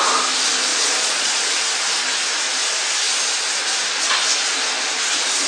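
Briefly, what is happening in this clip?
A steady, even hiss of background noise.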